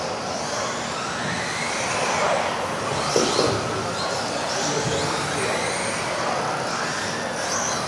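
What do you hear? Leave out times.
Several RC off-road racing buggies with electric motors whining up and down in overlapping glides as they accelerate and brake around the track, over a steady hiss of tyres.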